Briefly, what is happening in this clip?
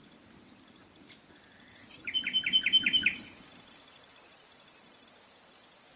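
A songbird singing a few short phrases of fast repeated notes.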